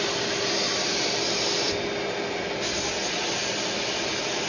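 Sandblaster blasting abrasive with compressed air to strip rust from brake caliper anchor brackets: a loud, steady hiss that thins briefly in its highest part about two seconds in.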